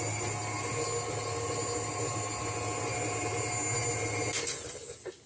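Electric stand mixer with a flat beater running steadily, creaming butter-like fat, cream cheese and sugar in a steel bowl. About four seconds in it is switched off with a couple of clicks and winds down.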